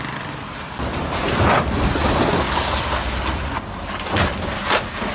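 Traffic driving over a wet, potholed road: tyres hissing and splashing through standing water, loudest a little under two seconds in. Near the end come two sharp thumps about half a second apart, wheels hitting the potholes.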